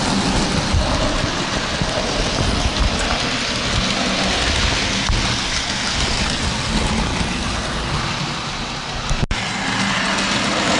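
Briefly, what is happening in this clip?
Model railway trains running on the layout's track: a steady rumble of wheels and small electric motors that swells as the Stephenson's Rocket model train passes close.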